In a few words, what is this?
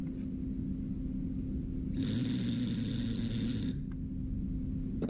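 hum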